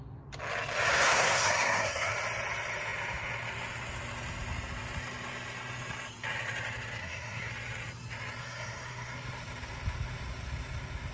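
Toy RC motorcycle (Adventure Force Ducati) setting off across asphalt: its electric drive whirring and small tyres rolling with a scraping hiss. The sound starts suddenly about half a second in, is loudest just after, and fades steadily as the bike drives away.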